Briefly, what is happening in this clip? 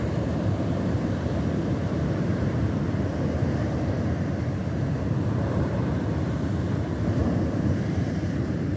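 Pacific Ocean surf breaking on a sandy beach.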